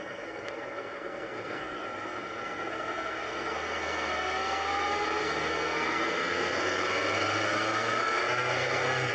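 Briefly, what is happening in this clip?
Motorcycle engine pulling on the road under wind noise, its pitch climbing as it accelerates.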